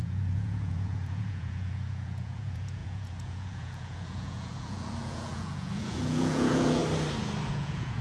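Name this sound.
car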